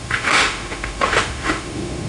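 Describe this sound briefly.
A polycarbonate full-brim hard hat being handled and turned over: its plastic shell rubbing against hands, with irregular sharp taps, clicks and knocks.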